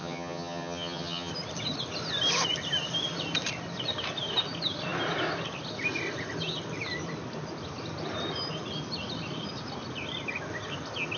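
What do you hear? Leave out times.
Small birds chirping in short, repeated calls over a steady low background noise.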